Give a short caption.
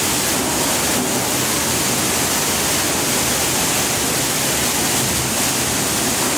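Water surging down an indoor flash-flood exhibit behind glass: a steady, loud rushing of water that does not let up.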